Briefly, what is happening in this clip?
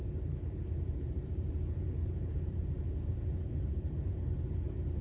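Steady low rumble of a car heard from inside its cabin.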